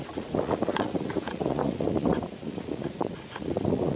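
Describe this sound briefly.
Wind rustling leaves in irregular, uneven gusts.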